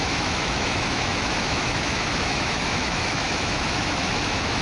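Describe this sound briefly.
Waterfall cascades, water rushing over stepped rock terraces. It is a loud, steady rush with no breaks and no distinct events.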